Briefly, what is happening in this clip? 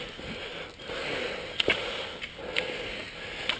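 Heavy, hard breathing of a climber hauling himself up a steep rock slope on the Half Dome cables, with a few sharp knocks.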